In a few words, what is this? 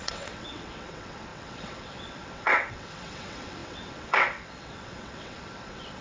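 hand claps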